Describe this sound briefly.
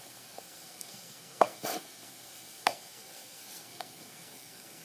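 Cardboard toy box being turned over and picked at to open it: scattered sharp taps and clicks of fingers and cardboard, about eight in all.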